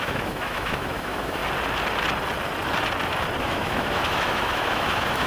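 Motorcycle riding along a sandy dirt road: a steady rush of wind on the microphone with the bike's engine and tyres underneath, growing a little louder toward the end.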